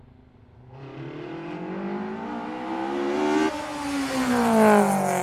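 Car engine, first low and steady, then revving with its pitch climbing from about half a second in. Near the middle the pitch drops suddenly, then falls away steadily through the loudest part.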